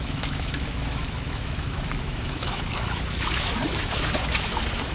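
Steady low rumble of wind buffeting the microphone on an open seashore, with sea water lapping and a scattering of small clicks.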